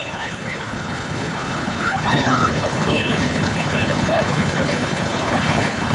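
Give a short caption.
A stream of motorcycles riding past at low speed, their engines running one after another, with horns tooting now and then.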